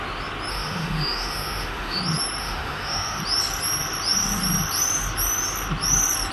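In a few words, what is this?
cat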